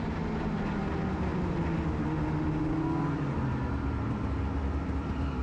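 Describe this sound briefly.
Snowmobile engine running under way on a trail, its pitch rising and falling again and again as the throttle is worked.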